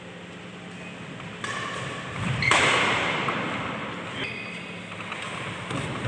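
Badminton doubles rally: rackets striking the shuttlecock in a hall that echoes, with a loud hit about two and a half seconds in and another near the end.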